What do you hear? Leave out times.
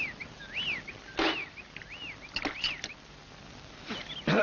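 A bird calling repeatedly.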